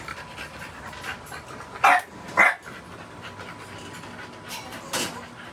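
An American bully puppy panting steadily, with two loud, short breathy bursts about one and a half seconds in and a weaker one near the end.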